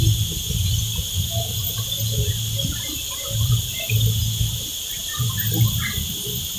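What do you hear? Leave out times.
Steady chorus of tropical insects, several high-pitched tones held unbroken, with wind rumbling on the microphone in gusts.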